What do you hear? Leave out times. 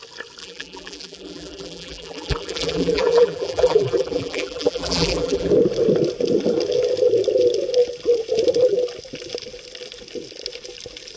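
Small sea waves splash against a waterproof camera at the surface.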